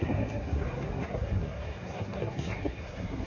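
Passersby talking amid a steady patter of footsteps on pavement.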